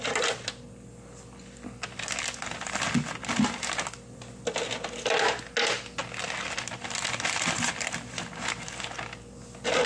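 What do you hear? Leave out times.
Handling sounds of cleaned blue crabs being packed into plastic freezer bags: crinkling plastic with scattered sharp clicks and knocks.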